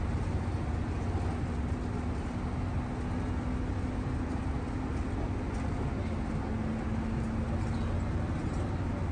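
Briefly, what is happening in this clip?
Hino AK8 diesel bus under way: a steady, heavy engine and road rumble.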